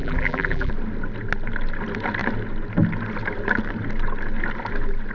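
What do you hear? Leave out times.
Water rushing along the hull of a Nelo Vanquish 3 racing kayak under way at race pace, with the splash of each paddle stroke entering and leaving the water, heard close to the waterline from the rear deck.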